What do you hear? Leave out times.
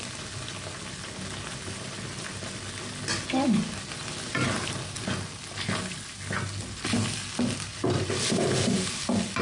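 A wooden spatula stirs and scrapes through a simmering coconut-milk and minced-pork sauce in a nonstick wok, over a steady sizzle.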